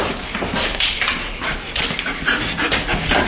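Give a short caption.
Explosive-detection dog panting as it searches, in quick, irregular breaths.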